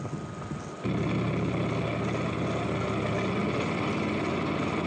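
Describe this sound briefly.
Battle sounds on an old war-film soundtrack.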